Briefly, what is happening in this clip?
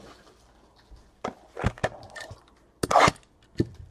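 Cardboard trading-card hobby box being opened by hand and its foil-wrapped packs pulled out and stacked.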